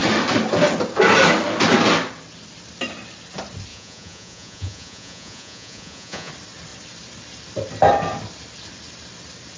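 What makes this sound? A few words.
handling noise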